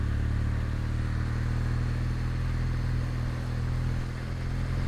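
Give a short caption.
Kawasaki W800's air-cooled parallel-twin engine running at a steady road speed.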